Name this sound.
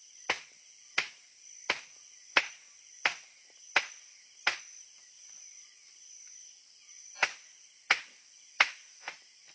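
chopping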